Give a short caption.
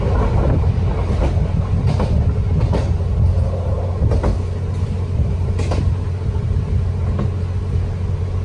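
Twilight Express Mizukaze train running on its track.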